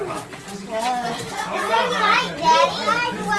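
Indistinct voices of children and others talking and calling out, with no clear words.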